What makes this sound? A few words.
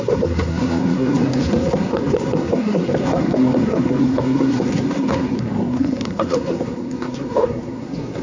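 spatula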